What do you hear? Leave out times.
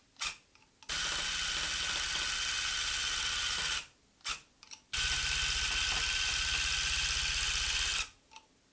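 Electric handheld tufting gun running, punching yarn through the backing cloth with a steady high-pitched whir.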